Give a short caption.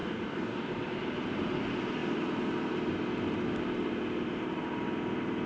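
Steady engine and road noise heard inside the cabin of a moving vehicle driving in city traffic.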